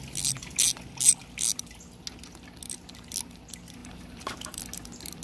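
Water dripping from the Yamaha outboard as the water-and-vinegar flush solution drains out of it: several distinct drops in the first couple of seconds, then fewer and fainter.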